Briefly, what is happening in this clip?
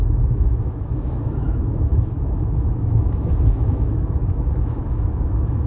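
Car driving along a town street: a steady low rumble of engine and road noise.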